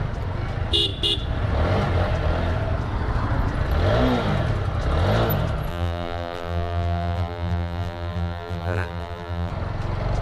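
Motorcycle engine running at low road speed in street traffic, with a short burst of vehicle horn toots about half a second in. Around the middle the engine note rises and falls twice.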